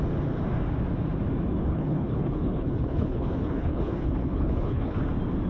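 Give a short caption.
Steady wind rush and road noise while riding a motor scooter, heard from the handlebars.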